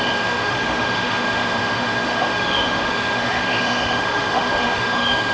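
Scattered faint, high bird chirps over a steady background hiss and a constant hum.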